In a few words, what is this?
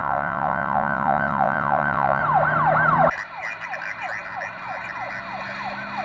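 siren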